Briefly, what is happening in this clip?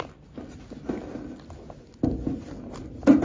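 Irregular handling noises: rustling and crinkling with scattered clicks and knocks.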